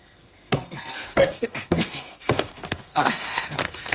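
A man panting hard with short breathy vocal sounds, over a quick, irregular run of sharp knocks and clacks that starts about a second in.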